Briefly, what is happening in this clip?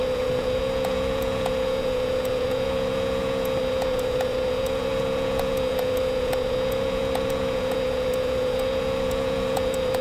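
A steady electrical hum at one constant pitch, with a few faint scattered ticks.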